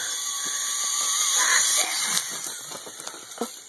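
Zip-line trolley running along its cable: a high hiss with a faint steady whine that grows louder over the first two seconds and then fades as it moves away. Several short knocks near the end.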